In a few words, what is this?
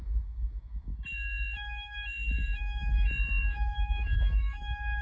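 fire alarm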